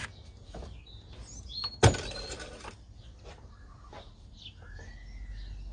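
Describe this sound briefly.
Birds chirping in the background.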